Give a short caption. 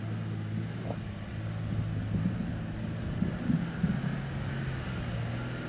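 Toyota Land Cruiser HDJ80's turbodiesel engine running with a steady low note as the truck crawls slowly over rough ground.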